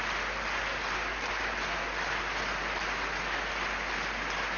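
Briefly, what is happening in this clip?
A large concert audience applauding loudly and steadily.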